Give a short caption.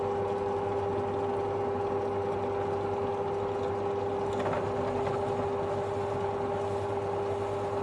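Cheap Chinese-made benchtop drill press running steadily with an even motor hum, its twist drill boring into a plastic chainsaw starter handle.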